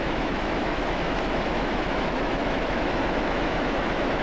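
Steady rushing of a mountain waterfall: an even, unbroken noise with no single events in it.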